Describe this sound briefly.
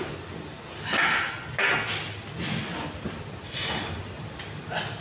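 Plate-loaded iron dumbbells and a weight bench knocking as a lifter sits down with the weights and lies back to press.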